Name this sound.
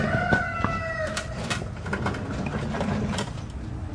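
rooster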